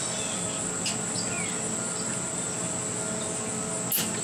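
Near-quiet background with a faint steady high-pitched tone, and a single sharp click about four seconds in as hands work on the RC truck's tuned exhaust pipe.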